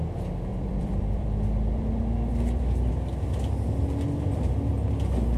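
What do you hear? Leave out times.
Dennis Enviro500 MMC double-decker bus heard from inside on the upper deck: the engine and drivetrain tone drops as it slows, rises as it pulls away, holds steady.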